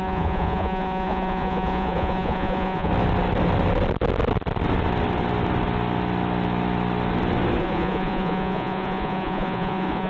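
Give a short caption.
An FPV aircraft's electric motor and propeller humming steadily in flight, heard through the aircraft's own onboard audio.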